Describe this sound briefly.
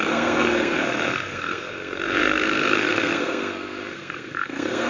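Kawasaki dirt bike's single-cylinder engine revving up and down over and over as the throttle is worked on a rough trail, with clattering from the bike over bumps.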